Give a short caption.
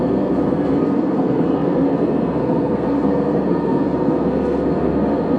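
Steady drone of an Airbus A320-214 in cruise, heard inside the passenger cabin: the sound of its CFM56-5B turbofan engines and the airflow blends into one even, unbroken noise.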